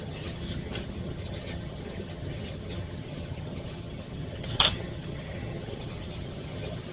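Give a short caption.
The steel medium nib of a Lamy Safari fountain pen scratches lightly across dot-grid notebook paper as words and hatch strokes are written.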